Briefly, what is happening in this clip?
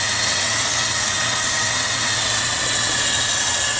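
Corded DeWalt electric drill running steadily at medium speed, spinning a foam buffing pad against a plastic headlight lens to work in polishing compound.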